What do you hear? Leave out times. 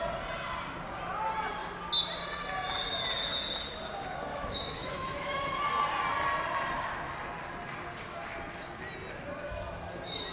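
Echoing sports-hall ambience at a wrestling tournament: a steady babble of coaches and spectators calling out, cut by short, shrill referee whistle blasts from several mats, with a few sharp thumps on the mats.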